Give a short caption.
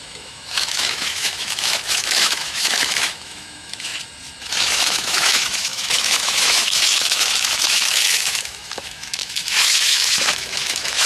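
Dry bamboo leaves crackling and rustling underfoot and under hand as split sticks of firewood are picked up and stacked, with light clicks of wood on wood. It comes in bursts with short pauses.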